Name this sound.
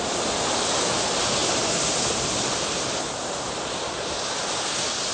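ocean waves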